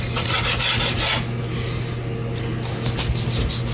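A Cutco kitchen knife sawing through a smoked bacon-wrapped sausage log on a cutting board: soft rasping strokes, with one sharp tap about a third of half a second in.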